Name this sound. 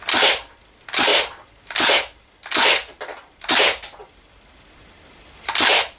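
air rifle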